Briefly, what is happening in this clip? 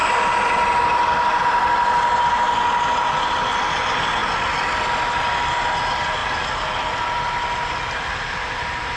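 Sound-equipped HO scale BNSF diesel locomotives, their LokSound decoders playing a steady diesel engine rumble through the models' small speakers.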